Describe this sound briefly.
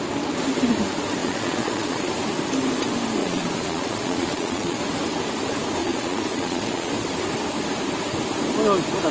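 Steady rushing water of a stream or small waterfall, an even noise without rhythm, with a few faint voices in the background.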